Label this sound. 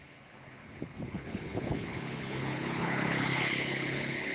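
vehicle engine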